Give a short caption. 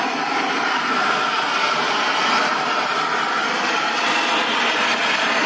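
Handheld propane torch burning steadily against green chiles in a wire roasting drum, a continuous loud rushing noise with a slowly wavering pitch.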